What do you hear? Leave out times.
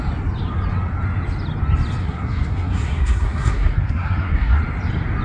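A bird calling over and over in short notes, over a steady low rumble.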